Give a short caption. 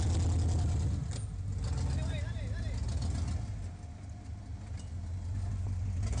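Jeep Wrangler's V8 engine, heard close and loud, revving in surges under load as the Jeep crawls over rocks.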